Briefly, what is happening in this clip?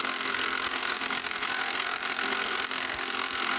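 Power tool running steadily on a deep socket, spinning a rusty nut off the top mounting stud of a trailer's air spring (air bag).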